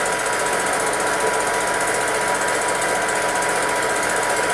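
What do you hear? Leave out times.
Film projector running, its mechanism giving a steady, rapid clatter.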